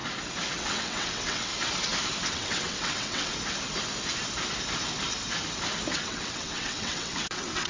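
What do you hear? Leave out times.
Case steam traction engine under way, its stack exhaust going in quick, steady chuffs over a constant hiss of steam.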